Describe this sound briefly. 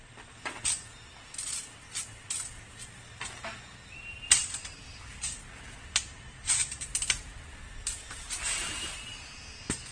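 Scattered light clicks and knocks of bamboo poles and strips being handled and set against each other.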